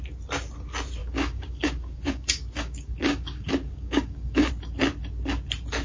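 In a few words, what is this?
radish chewing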